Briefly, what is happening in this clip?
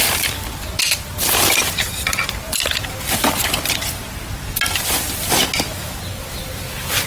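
Thin green bamboo being cut and split with a blade.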